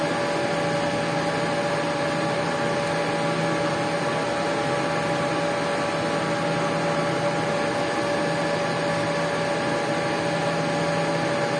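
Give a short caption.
Steady electrical hum of several fixed tones over a low hiss, unchanging throughout.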